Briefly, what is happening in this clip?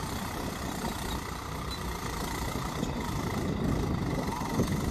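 Mahindra 575 DI tractor's four-cylinder diesel engine running under load as it pulls a reversible mould-board plough through the soil.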